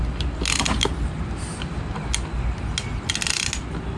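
Hand ratchet clicking as a nut is run down onto the starter's positive cable terminal: a few separate clicks, then a quick run of clicks a little past three seconds in.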